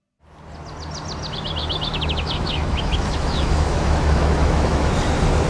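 City street ambience fading in after a moment of silence: a steady low traffic rumble, with a bird singing a quick run of high chirps that step down in pitch about a half to two and a half seconds in.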